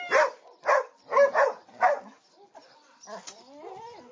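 Springer spaniel barking excitedly, about five short sharp barks in quick succession, then a quieter whine that glides up in pitch near the end.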